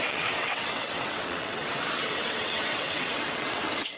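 Intermodal freight train cars, trailers on flatcars and double-stack containers, rolling past: a steady wheel-on-rail rumble and clatter, with a brief high squeal from the wheels near the end.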